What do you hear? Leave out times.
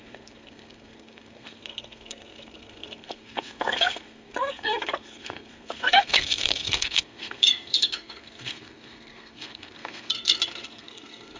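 Scattered light metallic clicks and clinks as a lower oil pan is set onto the upper pan and its bolts are fitted.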